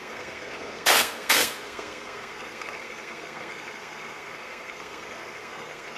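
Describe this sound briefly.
Bridgeport milling machine running under power feed as a half-inch two-flute end mill cuts a keyway in a steel shaft.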